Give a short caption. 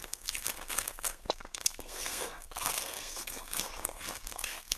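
Close-miked biting and chewing of crisp, breadcrumb-coated fried buns, with dense, irregular crackling crunches of the crust.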